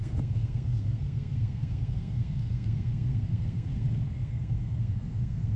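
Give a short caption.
Steady low rumble of engine and airflow noise inside a Boeing 777's passenger cabin during descent.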